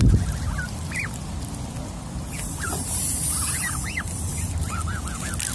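Canada goose goslings peeping: short, high, arched cheeps scattered through, with a quick run of them near the end. A low thump right at the start.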